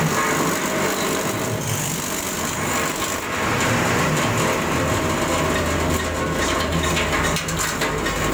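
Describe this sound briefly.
Forage chopper running and chopping green fodder stalks as they are fed into its hopper.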